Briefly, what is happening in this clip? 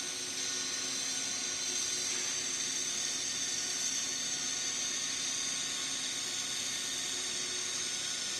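A steady hum with a few light clicks.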